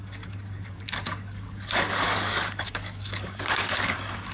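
Sterile Mirena package being peeled open: its paper lid pulled off the clear plastic tray that holds the inserter, crinkling and crackling, with a longer rustle about two seconds in and a sharper crackle near four seconds.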